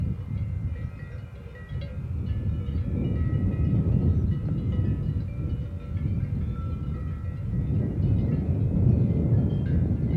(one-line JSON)
{"title": "Feldberg, Bismarckdenkmal - cowbells", "date": "2014-09-10 19:31:00", "description": "as I approached the place all i could notice were cow bells in dense fog. within the few minutes of recording the whole hill slope cleared of the fog and dozens of cows grazing were to be seen in the distance.", "latitude": "47.87", "longitude": "8.03", "altitude": "1442", "timezone": "Europe/Berlin"}